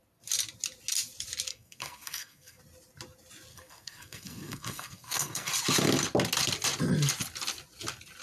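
Pencils and their plastic packaging being handled: scattered clicks and taps, then a burst of crinkling packaging about five to six seconds in.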